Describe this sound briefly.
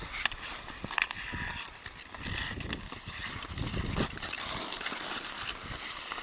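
Ice hockey on an outdoor rink: skate blades scraping the ice and a few sharp clacks of sticks and puck.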